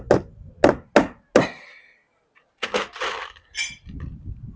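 Claw hammer driving a nail through the top edge of lead sheet cladding into the plywood beneath: five sharp blows in quick succession within the first two seconds. Softer knocks and rustling follow.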